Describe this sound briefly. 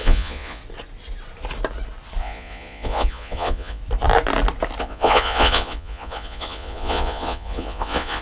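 A Bowman's Best trading-card box and its packaging being torn open and crinkled by hand, an irregular run of ripping and crinkling.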